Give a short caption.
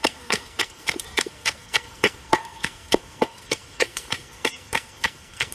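Wooden pestle pounding shallots, chillies, salt and herbs into a paste in a wooden mortar: a few scattered taps.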